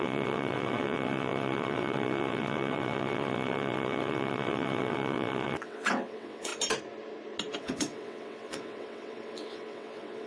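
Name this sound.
lathe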